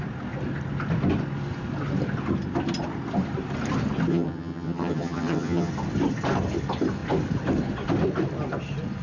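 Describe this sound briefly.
Steady low hum of a boat's motor running, with irregular knocks and clicks over it.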